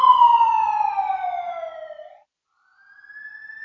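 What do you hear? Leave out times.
Emergency-vehicle siren wailing.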